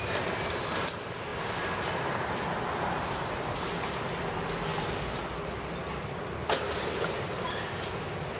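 Demolition excavator working on a concrete building: a steady machine rumble with clattering, and a few sharp knocks of breaking concrete and debris. The loudest knock comes about six and a half seconds in.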